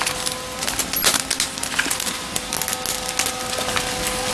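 Scattered light clicks and taps of small plastic tools being handled: the hoof glue cartridge, applicator gun and mixing card being picked up and readied, with a few sharper knocks.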